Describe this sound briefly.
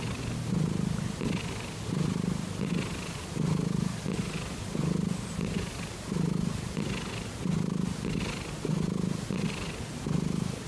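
A sleeping domestic cat purring faintly.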